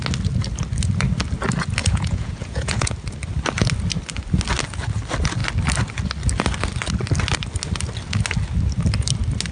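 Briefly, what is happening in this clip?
Wood campfire crackling with frequent sharp pops and snaps over a low steady rumble, mixed with the rustle and crinkle of a plastic bag being handled.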